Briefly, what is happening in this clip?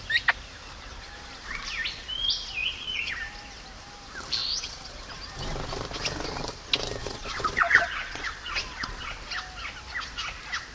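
Several wild birds calling.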